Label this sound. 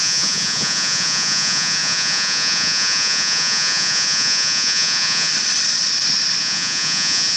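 jet engine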